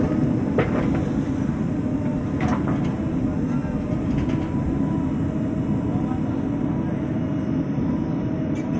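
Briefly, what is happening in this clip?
Diesel engine of a JCB 3DX backhoe loader running steadily under hydraulic load while the backhoe arm digs soil, with scattered knocks and clanks from the bucket and arm.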